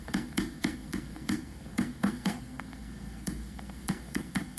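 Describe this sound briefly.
A stylus tapping on a small 3.5-inch TFT touchscreen: dozens of sharp clicks in quick irregular runs, with short pauses between them.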